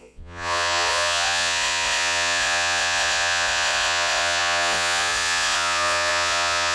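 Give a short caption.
Ryobi 40-volt brushless cordless chainsaw cutting through a log. The electric motor's whine spins up, sags in pitch as the chain bites into the wood, and rises again as each cut frees. There are two long cuts.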